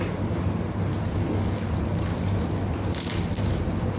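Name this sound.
fried fish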